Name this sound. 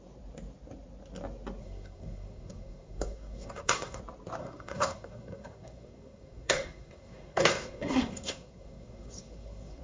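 wire handling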